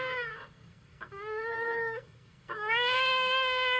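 A domestic cat meowing: a long meow ends under a second in, then two more follow, each a second or more long and held at a nearly level pitch.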